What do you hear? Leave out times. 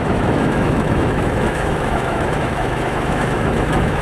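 Go-kart's small engine running continuously, heard on board. Its pitch rises and falls as the throttle changes through the corners.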